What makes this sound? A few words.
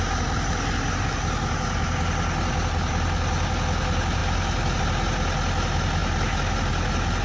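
diesel truck engine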